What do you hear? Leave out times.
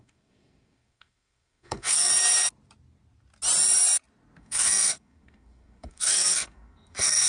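Cordless drill with a small twist bit drilling out the retaining posts on the back of a Chevrolet bowtie emblem, running in bursts.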